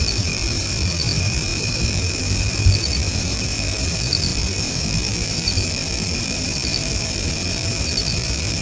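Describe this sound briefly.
Night insect chorus of crickets: a steady high-pitched trilling.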